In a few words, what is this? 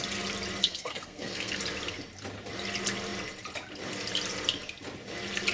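washing machine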